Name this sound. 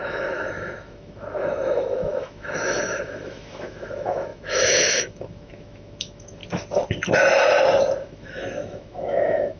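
breathing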